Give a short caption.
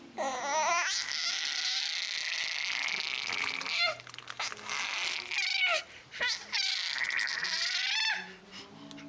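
Baby's loud, high-pitched squealing and shrieking in several bursts.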